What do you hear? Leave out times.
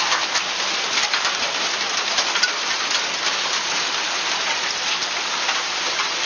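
Heavy downpour falling hard on pavement and a parked car: a steady, dense hiss of countless small impacts.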